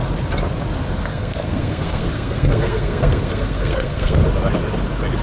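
Low, steady outdoor rumble with faint voices in the background and three short thumps about halfway through.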